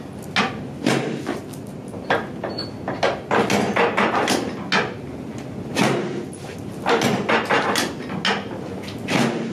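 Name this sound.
chiropractic adjustment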